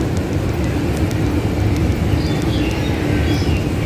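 Outdoor park ambience: a steady low rumble and hum of city noise, with small birds chirping from about two seconds in.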